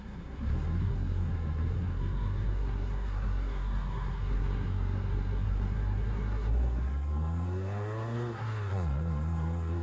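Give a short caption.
Toyota MR2 Spyder's 1.8-litre four-cylinder engine pulling the car uphill, its pitch rising through the revs and dropping back at gear changes several times.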